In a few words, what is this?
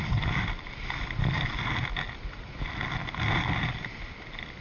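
fishing reel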